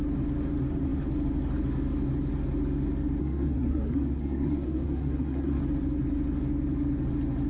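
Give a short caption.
Flats skiff's outboard motor running at speed with wind and water rushing past.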